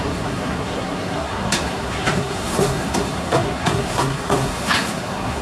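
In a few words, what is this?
knocks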